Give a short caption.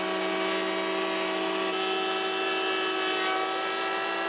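Electric beam planer running as it is pushed along a timber beam, a steady high whine.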